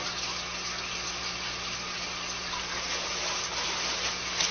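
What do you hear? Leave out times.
Steady running and splashing water from an aquarium's filter, over a low steady hum. Now and then plastic bags rustle as they are handled.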